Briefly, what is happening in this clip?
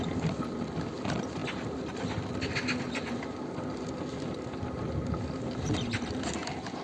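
Footsteps on concrete pavement while walking, with irregular sharp ticks and a steady rustling from the moving handheld phone.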